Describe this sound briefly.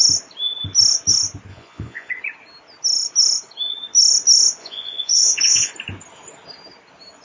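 Wild songbirds in a spring forest.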